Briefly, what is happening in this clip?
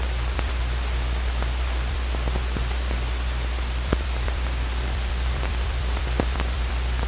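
Blank stretch of an old film's soundtrack: a steady hiss with a low mains hum, broken by a few faint clicks.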